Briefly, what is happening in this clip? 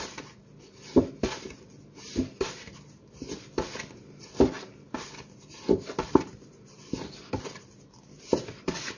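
Thick cardboard flashcards being handled.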